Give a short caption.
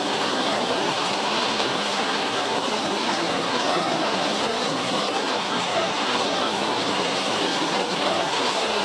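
RS-25 liquid-fuel rocket engine firing on a test stand: a steady, even rushing noise with no pitch.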